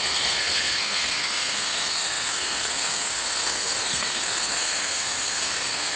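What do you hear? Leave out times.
Steady, high-pitched drone of a forest insect chorus.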